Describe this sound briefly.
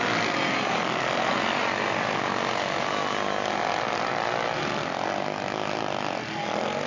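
A pack of dirt-track racing karts with their engines running hard together, the engine pitch rising and falling over and over as the karts rev through the laps.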